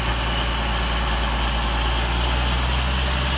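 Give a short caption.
Class 222 Meridian diesel-electric multiple unit pulling away: its underfloor Cummins diesel engines run low and steady.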